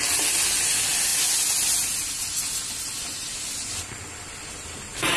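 A pan of chopped pineapple boiling in water, with a bubbling hiss that swells over the first two seconds as ground coconut paste is poured in, then settles. A single sharp knock near the end.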